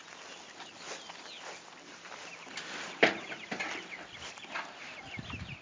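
A flock of young chickens chattering: many short falling chirps, overlapping steadily. A single sharp knock about two and a half seconds in, and low rustling thumps near the end.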